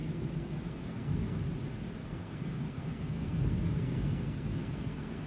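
Thunder rumbling low and long, swelling to its loudest about four seconds in and then easing off, over steady rain.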